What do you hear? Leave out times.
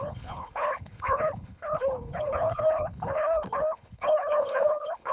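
A pack of beagles baying while running a rabbit.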